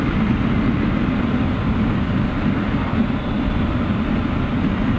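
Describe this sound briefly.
Triumph Explorer motorcycle's three-cylinder engine running at a steady cruise, with wind and road noise mixed in. The engine note holds even, with no revving or gear changes.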